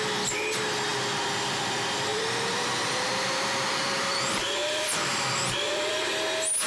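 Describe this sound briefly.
Scarlett SC-280 1600 W bagless vacuum cleaner running.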